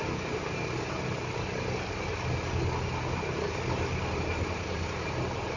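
Steady low mechanical hum over an even background noise.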